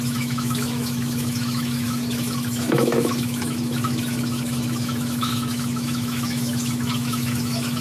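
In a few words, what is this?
hum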